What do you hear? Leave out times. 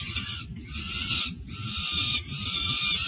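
Peregrine falcon young wailing in continuous, high food-begging calls while being fed, over a low rumble.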